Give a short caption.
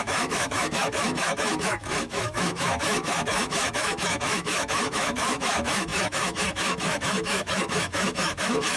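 Hand-tool strokes rasping back and forth against the work in a steady rhythm.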